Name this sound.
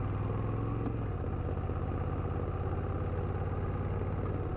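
motorcycle engine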